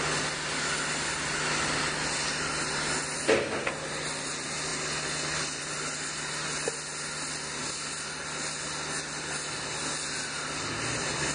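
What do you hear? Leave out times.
Track-mounted oxy-fuel cutting torch cutting through 1-inch A36 steel plate: the steady hiss and rush of the cutting jet, with a low steady hum underneath.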